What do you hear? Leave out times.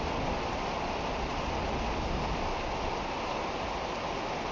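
Heavy downpour of a summer rain shower: a steady, dense hiss of rain falling.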